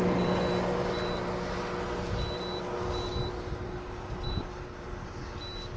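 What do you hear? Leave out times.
Electric motor of a motorized fishing kayak humming steadily.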